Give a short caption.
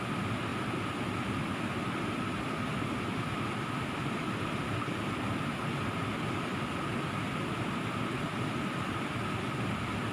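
Steady rushing of a small waterfall pouring over rocks into a stream pool.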